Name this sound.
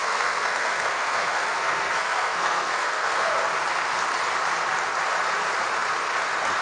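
applause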